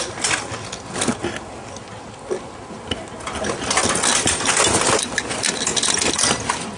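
Rattan swords clattering against shields and armour in quick flurries of blows, a rapid run of sharp knocks, then a lull of about two seconds before another flurry.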